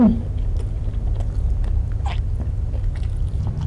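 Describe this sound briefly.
Close-miked chewing of nasi padang, rice with minced meat and vegetables eaten by hand: soft wet mouth sounds and many small clicks, with three louder short mouth sounds spread through, over a steady low hum.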